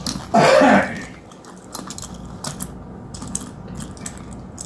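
A single cough about half a second in, then light clicks and taps of a necklace's metal-framed, faceted blue marquise stones being flipped over one by one against a tabletop.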